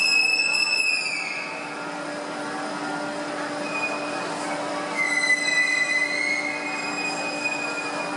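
Tamar-class lifeboat being winched up the boathouse slipway, its hull scraping on the slipway with a metallic squeal. The squeal slides down in pitch about a second in, and a second squeal follows from about four to six seconds in, over a steady hum.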